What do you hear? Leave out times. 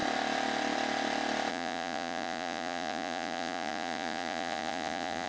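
Brand-new HDX F 2.6 four-stroke single-cylinder outboard motor running steadily in a test barrel, its propeller churning the water.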